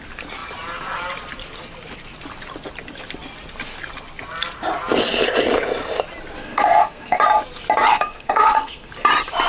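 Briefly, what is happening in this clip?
A person eating Laba rice from an enamel bowl with a metal spoon: repeated short slurps and chewing noises, with clicks of the spoon against the bowl.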